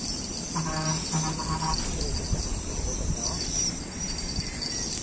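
Insects chirring steadily in a high band, over a low rumble of wind noise. A faint voice is heard briefly about half a second in.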